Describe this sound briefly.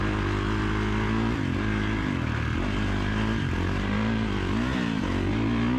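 A Kawasaki motocross dirt bike's engine, heard from on board, revving hard. Its pitch climbs and drops again and again as the bike accelerates and backs off around the track.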